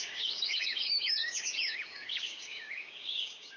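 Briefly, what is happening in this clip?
Dense birdsong.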